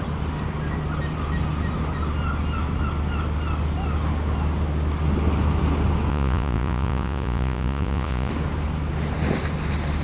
Whitby, UK - 30 minutes on East Pier ... Whitby ...
30 minutes on Whitby East pier ... waves ... herring gull calls ... helicopter fly thru ... fishing boats leaving and entering the harbour ... open lavalier mics clipped to sandwich box ...
29 April, 10:00